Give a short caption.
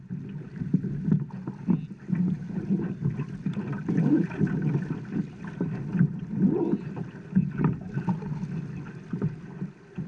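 Choppy river water slapping and splashing against the side of a drifting boat: a steady low wash broken by frequent, irregular slaps.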